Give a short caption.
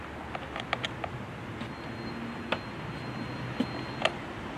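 Scattered light metallic clicks and ticks from handling a chainsaw's bar and chain while setting the chain tension, at irregular intervals.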